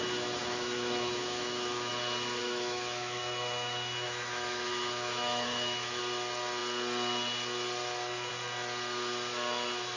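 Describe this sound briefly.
Bosch GEX 18V-125 cordless random orbital sander running at a steady speed while sanding a wooden board: an even motor drone with a hiss of abrasive on wood.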